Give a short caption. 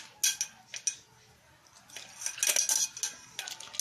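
A dog eating dry kibble from a metal pail: crunchy chewing, with the kibble and its muzzle clinking and knocking against the metal again and again.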